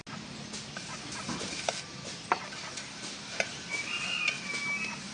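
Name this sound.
rooster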